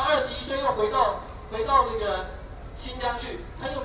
Qingdao E. Rd., Taipei City - occupied Legislative Yuan
Walking through the site in protest, People and students occupied the Legislative Yuan
Binaural recordings
Taipei City, Taiwan